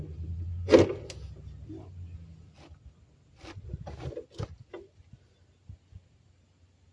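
A run of knocks, clunks and scrapes from something being handled, the loudest about half a second in, over a low hum that dies away after a couple of seconds; the knocks stop about four and a half seconds in.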